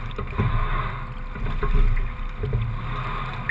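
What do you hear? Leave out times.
Single racing scull being rowed at a low steady rate, about 17–18 strokes a minute: a regular swell of oar and water noise with each stroke over a steady wash of water along the hull.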